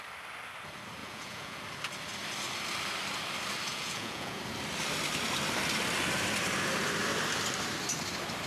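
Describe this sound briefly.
Several off-road 4x4s driving past one after another on a dirt track: engines running and tyre noise on the loose surface, swelling as each vehicle passes.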